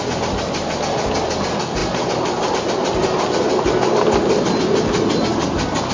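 Miniature 10¼-inch gauge steam locomotive, a Bassett-Lowke GNR Atlantic, running with its train along the track, heard from on board. A little louder around the middle.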